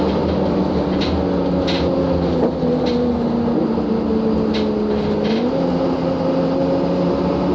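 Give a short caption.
Optare Solo bus's diesel engine heard from the passenger saloon while the bus is under way.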